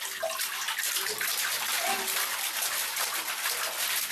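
A child's hands rapidly slapping bathwater in a tub: a fast, continuous run of splashes that starts suddenly.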